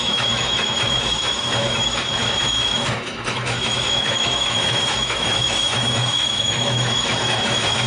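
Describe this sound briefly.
Antique hand-cranked bench grinder turned by its crank, its gear train whirring steadily with a high, even whine while a small steel pin is held against the spinning grinding wheel.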